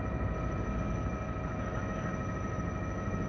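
Helicopter in flight: a steady low rumble with a constant whine running through it.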